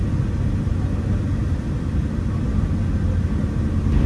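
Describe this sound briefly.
Coach bus engine and road noise, a steady low drone.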